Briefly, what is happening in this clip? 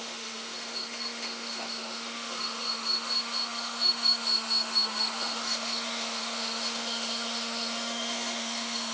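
Doosan wheeled excavator's diesel engine running at a steady pitch as the machine shoves mud with its front dozer blade, with a few light clicks and knocks over it.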